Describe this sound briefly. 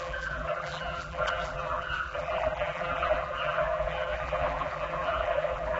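A pack of beagles baying without a break as they run a rabbit's trail, many short calls overlapping one another.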